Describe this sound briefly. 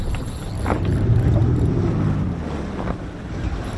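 Boat engine running low under wind and water noise.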